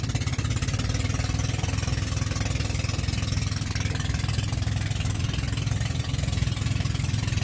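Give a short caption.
Outrigger pumpboat's inboard engine running steadily while the boat is under way, a constant low hum with an even hiss over it.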